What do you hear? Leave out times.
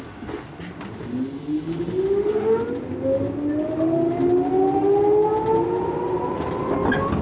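Tokyu 8500 series electric train accelerating away, heard inside the passenger car.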